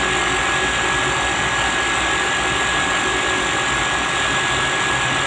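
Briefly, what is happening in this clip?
Steady low whirring hum and hiss with a thin, steady high tone.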